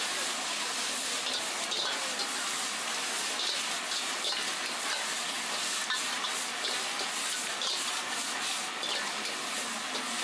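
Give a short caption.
Noodles sizzling in a hot wok while a metal ladle stirs and tosses them.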